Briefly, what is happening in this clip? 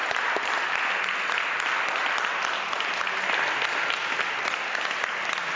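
The last piano chord dies away.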